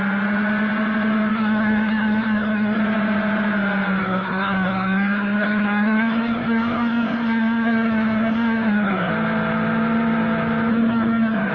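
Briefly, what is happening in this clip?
FPV quadcopter's motors and propellers whining steadily.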